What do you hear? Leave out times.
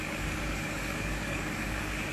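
Engine of a flood-water pump running steadily under load, pumping floodwater out through its hoses. The even running sound breaks off briefly at several points and picks up again.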